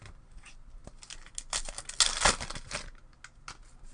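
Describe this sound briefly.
Hockey trading cards being handled and slid against one another.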